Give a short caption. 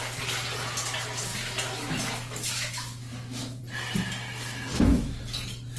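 Bucket of dirty water poured into a bathtub that is already full of water.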